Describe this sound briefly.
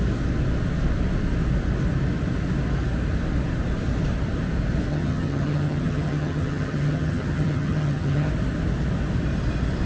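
San Francisco Muni Metro light-rail train in motion, heard from inside the car.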